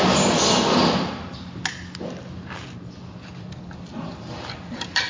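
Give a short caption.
Sharp metal clicks and taps of a hand punch and rivets being worked on a heavy-truck brake shoe.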